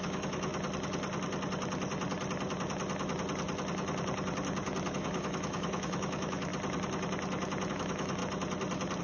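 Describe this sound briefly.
Tajima commercial embroidery machine stitching at speed: a steady, fast mechanical clatter of the needle bar with a constant running hum.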